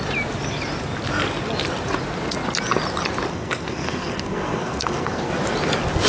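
Scattered soft clicks and smacks of eating by hand, fingers tearing apart banana-leaf-roasted stingray flesh on a plastic plate, with a short rustle near the end. Faint bird chirps sound behind it.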